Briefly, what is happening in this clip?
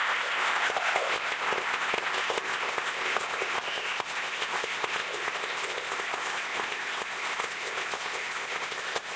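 Spectators applauding steadily, dense sustained clapping from a large crowd in a sports hall.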